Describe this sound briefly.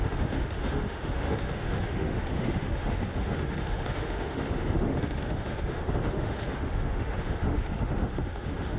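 Steady wind rushing and buffeting over the microphone of a camera on a road bike ridden at race speed, about 28 mph.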